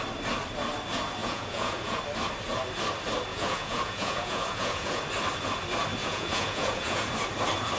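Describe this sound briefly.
ČSD class 498.1 'Albatros' steam locomotive getting under way: a steady hiss of steam with a fast beat of exhaust chuffs.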